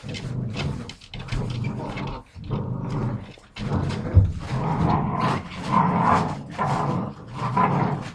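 A litter of puppies growling as they bite and tug at a rag. The growls get louder and come more often from about halfway through.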